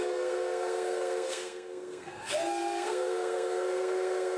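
C11 steam locomotive's whistle blowing two long blasts, each a steady chord of several notes. The first blast is already sounding and stops after about a second and a half; the second starts about two and a half seconds in and cuts off near the end.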